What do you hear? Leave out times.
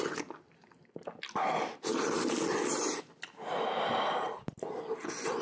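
Close-miked eating sounds.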